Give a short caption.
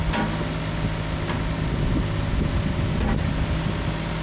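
Caterpillar 303.5 mini excavator's diesel engine running steadily while its hydraulics work the boom and bucket, the engine note shifting with the load.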